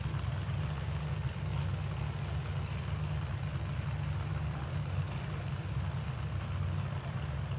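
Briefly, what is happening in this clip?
Demolition derby trucks' engines idling in a steady low rumble.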